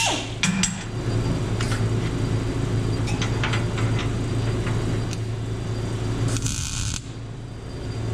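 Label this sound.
metalworking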